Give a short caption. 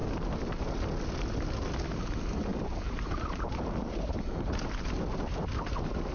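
Wind buffeting the camera microphone as a mountain bike descends a trail at speed, with a constant low rumble and frequent short clatters and knocks from the bike rattling over rough ground.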